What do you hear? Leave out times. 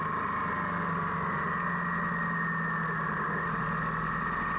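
A car driving, heard from inside the cabin: a steady drone of engine and road noise whose pitch drifts slowly as the speed changes.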